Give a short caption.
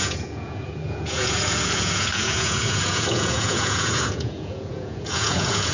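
Small DC gear motors of an Arduino obstacle-avoider robot car running with a buzzing whine.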